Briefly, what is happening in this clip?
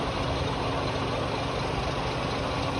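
Scania R440 truck's straight-six diesel running steadily at idle while its rear-mounted HIAB 166D-2 hydraulic crane folds its boom, with a steady low hum.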